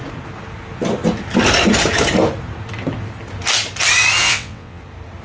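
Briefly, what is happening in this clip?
Cordless drill-driver backing screws out of a Husqvarna 350 chainsaw's housing in three short runs, its motor whine rising as it spins up. A faint steady background hum runs underneath.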